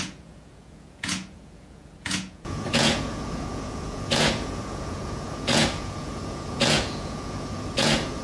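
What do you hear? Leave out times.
Sony a6600 mirrorless camera's shutter firing.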